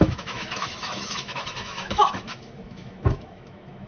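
Chopsticks stirring and scraping thick sauce in a nonstick frying pan, a quick scratchy rustle that stops about two and a half seconds in. A single dull knock follows near the end.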